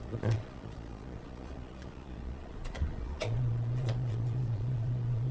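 Heat-resistant tape being torn off and pressed onto paper: a few short clicks and a sharper knock a little under half a second in. A steady low hum starts suddenly a little past halfway and keeps going.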